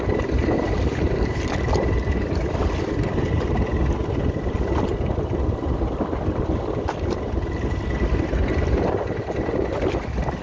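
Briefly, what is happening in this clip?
Steady rumble of a motorized push-net fishing boat under way, with water rushing along the hull and the loaded net.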